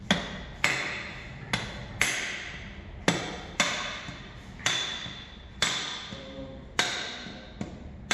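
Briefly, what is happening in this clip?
Hammer blows on a steel punch held against an Opel Vectra's removed oil pan: about twenty sharp metallic strikes at an uneven pace, each ringing briefly.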